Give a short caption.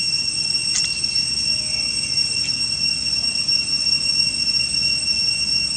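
A steady high-pitched whine holding two pitches, one about an octave above the other, over a low rumbling hiss.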